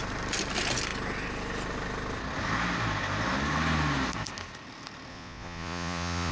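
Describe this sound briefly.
Ford Ranger's 3.0-litre Duratorq TDCi turbo-diesel engine running and being revved repeatedly, its pitch rising and falling in several swells, heard from the cab.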